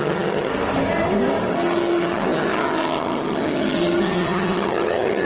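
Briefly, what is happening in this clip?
Two drift cars on a tandem run, their engines revving up and down at high rpm over the rushing noise of tyres spinning and sliding.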